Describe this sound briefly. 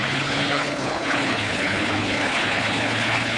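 Class 47 diesel locomotive's Sulzer twin-bank twelve-cylinder engine running as it moves slowly away along the track.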